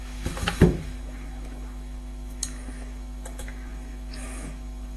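A few faint computer mouse clicks and small handling noises, most of them in the first second, over a low steady hum.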